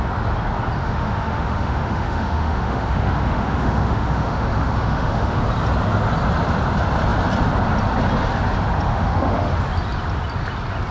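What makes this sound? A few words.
motor hum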